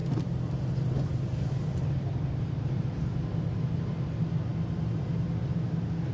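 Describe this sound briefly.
Coach engine and road noise heard from inside the bus: a steady low drone.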